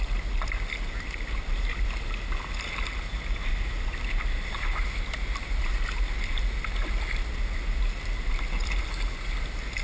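Kayak paddling heard faintly through a sealed camera housing: small irregular drips and light water ticks over a steady low rumble.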